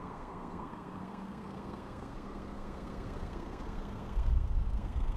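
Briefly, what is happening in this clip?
Street traffic noise with a steady low engine hum.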